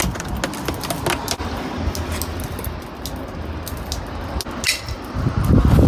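Keys jingling and clicking as a key is turned in a switch mounted on a bicycle frame, with a few scattered light clicks and knocks. Near the end a low rumble rises.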